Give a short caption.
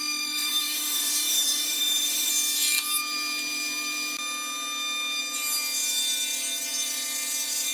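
Spindle moulder (shaper) running under a power feeder.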